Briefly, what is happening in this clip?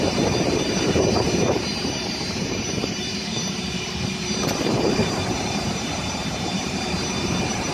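Turbine aircraft engine running steadily nearby: a constant high whine over a rushing rumble.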